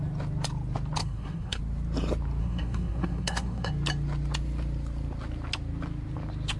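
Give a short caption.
Close-up mouth sounds of chewing a mouthful of rice and fish paste dip.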